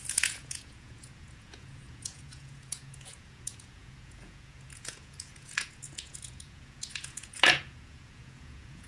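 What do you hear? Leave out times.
Knife cutting Mamba chewy fruit candies: irregular sharp taps and short sticky slicing scrapes.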